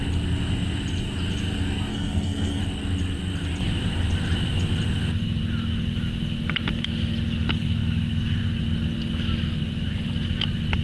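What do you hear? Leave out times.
Outdoor wetland ambience: a steady high-pitched insect drone.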